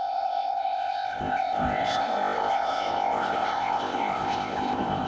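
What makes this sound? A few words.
train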